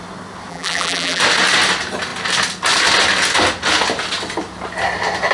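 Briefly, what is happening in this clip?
Plastic packaging of grated cheese crinkling and rustling as it is handled, in several bursts, with a few small sharp clicks and knocks among them.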